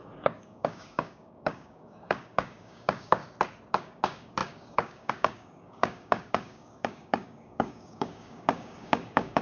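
Chalk writing on a blackboard: a quick run of sharp taps, about three a second, as each chalk stroke strikes the board.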